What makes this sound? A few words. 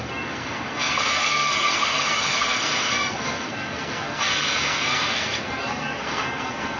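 freight train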